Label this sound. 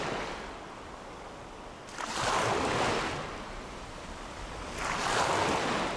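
ocean waves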